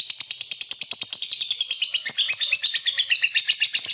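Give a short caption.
A lovebird's long, unbroken 'ngekek' chatter.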